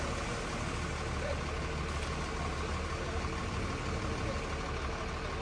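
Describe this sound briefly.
Dump truck engine idling steadily close by: a continuous low rumble with a faint steady hum over it.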